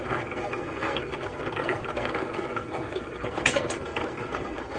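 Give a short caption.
Cricut cutting machine running, its carriage moving the blade along the printed design's outline to cut a printable iron-on transfer sheet.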